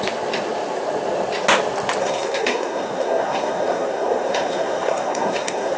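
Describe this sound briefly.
Ladle stirring soup in an enamel pot: liquid sloshing, with scattered clicks of the ladle against the pot.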